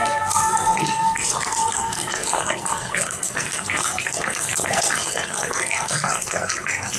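Hilsa curry in a thin mustard gravy bubbling softly as it simmers in the pan, a faint steady crackle of small pops.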